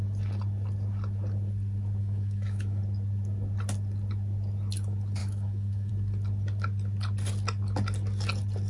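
Close-miked chewing and mouth sounds of someone eating rice, with scattered sharp wet clicks, over a steady low hum.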